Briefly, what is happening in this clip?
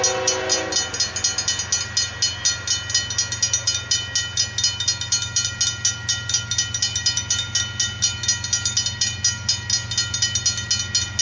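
An approaching Union Pacific freight locomotive sounds its horn in four blasts for the grade crossing.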